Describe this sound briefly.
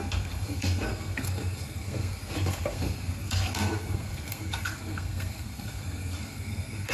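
Metal skimmer clinking on a pot and blanched tomatoes being lifted out of hot water and dropped into a plastic colander: scattered light knocks and clicks, often in pairs, over a steady low hum.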